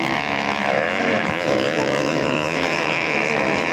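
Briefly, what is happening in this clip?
Several motocross bike engines revving hard at once, their overlapping pitches rising and falling.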